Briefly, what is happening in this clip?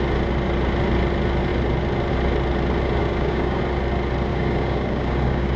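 Jabiru light aircraft's air-cooled engine and propeller droning steadily in flight, heard inside the cabin, with an even steady pitch and no change in power.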